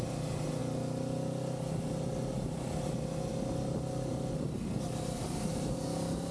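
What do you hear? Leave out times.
Kawasaki Z650's parallel-twin engine running under way on the road, mostly at a steady pitch.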